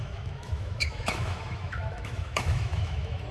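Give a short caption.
Badminton rally.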